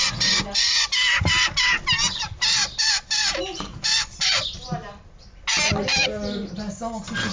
Ottignies-Louvain-la-Neuve, Belgique - Birdsbay, hospital for animals
Birdsbay is a center where is given revalidation to wildlife. It's an hospital for animals. This recording is the moment where is given food to the magpies.